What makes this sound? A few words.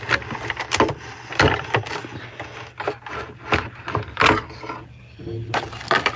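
die-cutting machine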